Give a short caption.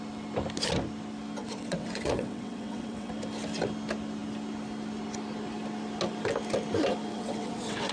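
Sharp metal clicks and knocks as the breaker is pulled and worked loose by hand from a first-generation Prius hybrid battery pack.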